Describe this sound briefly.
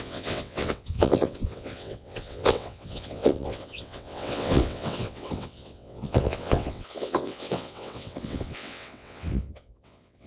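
Cardboard shipping box being opened with a utility knife: blade slicing packing tape and cardboard, tape tearing and cardboard crinkling, with irregular knocks of the box on a wooden table.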